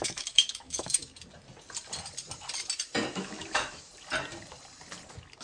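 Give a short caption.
Plates, glasses and cutlery clinking and clattering irregularly as a dinner table is cleared.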